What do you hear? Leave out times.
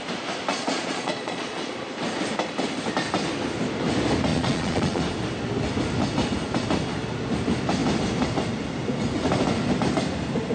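Long freight train passing at speed, its wagon wheels clattering in a steady, dense run of clicks over the rail joints.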